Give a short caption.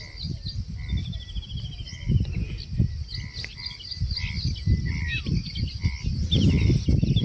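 Forest ambience under a loud, gusting low rumble of wind on the microphone.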